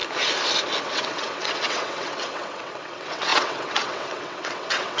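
Dry angel hair pasta and its box being handled: rustling packaging and a few light clicks and crackles of the stiff noodles, over a steady background hiss.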